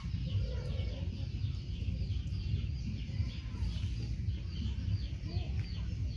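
Chickens clucking, with a steady stream of quick, high falling chirps.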